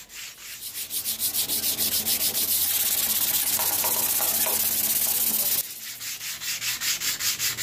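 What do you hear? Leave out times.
Steel axe head being hand-sanded with P400 silicon carbide sandpaper.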